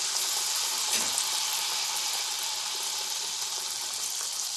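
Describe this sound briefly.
Malpua batter deep-frying in hot oil.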